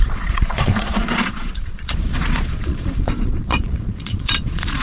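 Light clicks and knocks of a blackened metal kettle being handled and set down on a small wood fire, with one sharp clink about four and a half seconds in.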